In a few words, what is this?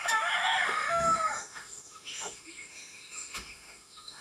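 rooster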